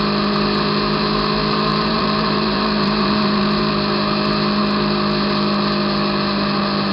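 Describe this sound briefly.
Honda CBR600 F2's inline-four engine running at steady cruising revs.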